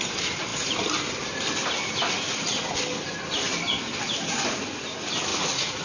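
Small birds chirping outdoors over a steady background hiss: many short chirps, each sliding down in pitch, repeating throughout.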